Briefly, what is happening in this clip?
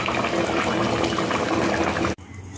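Soya-chunk and potato gravy being stirred with a metal spoon in a metal pot.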